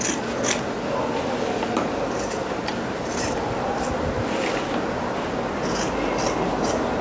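Fabric scissors snipping through layered quilted fabric and batting: a run of short, faint snips at irregular intervals as the boxed corners are cut out.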